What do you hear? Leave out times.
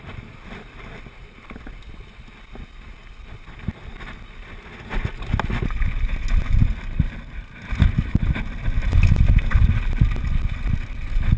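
Wind rumbling on the microphone of a camera riding a downhill mountain bike, with the bike's tyres and frame rattling and knocking over a rough dirt trail.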